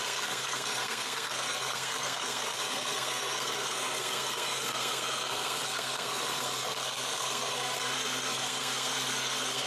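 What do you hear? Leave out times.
Scattered knocks and clicks.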